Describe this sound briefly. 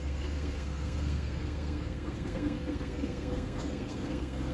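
Diesel bus engine running at low speed with road rumble, heard from inside the driver's cab: a steady low drone with a constant hum.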